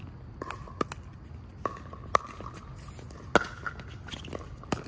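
Pickleball rally: a series of sharp pops from paddles striking the plastic ball and the ball bouncing on the hard court, about seven over five seconds, with the loudest two near the middle. A faint squeaking tone sounds between some of the hits.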